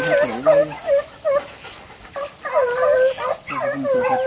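Hunting hounds baying out of sight in a run of long, drawn-out cries, typical of a pack giving tongue on a rabbit's scent.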